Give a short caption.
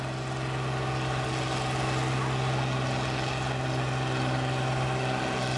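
John Deere farm tractor's engine running hard at a steady pitch while pulling a weight transfer sled, growing slightly louder as the pull goes on.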